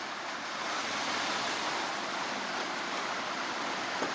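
A steady, even hiss of outdoor street background noise, with two faint taps near the end.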